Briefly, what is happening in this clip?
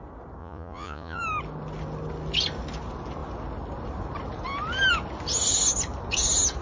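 Infant macaque crying: repeated short, high-pitched calls that rise and fall.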